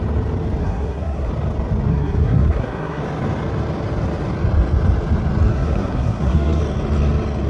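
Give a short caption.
Kubota M6040 SU tractor's diesel engine running.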